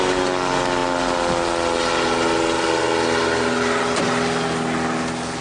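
A motor running with a steady hum whose pitch sinks slowly, with one sharp click about four seconds in.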